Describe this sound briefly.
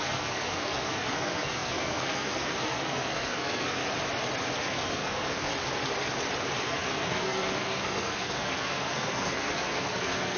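Heavy rain falling steadily, with a faint low hum underneath.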